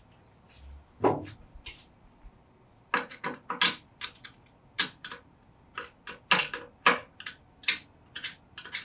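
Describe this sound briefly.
Irregular metal clicks and clinks of hand tools and small steel hardware against the jointer's cast iron mechanism and table.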